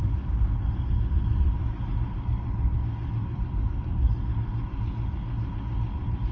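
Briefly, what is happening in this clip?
Heavy vehicle engine running steadily with a deep rumble and a faint steady whine above it.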